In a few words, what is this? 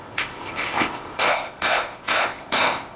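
hammer on anvil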